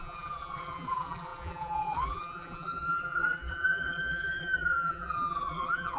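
Emergency-vehicle siren sounding a slow wail, its pitch falling and rising over a few seconds at a time. About five and a half seconds in it switches to quick up-and-down sweeps, a yelp.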